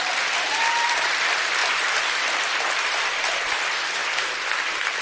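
Audience applauding steadily at the close of a talk.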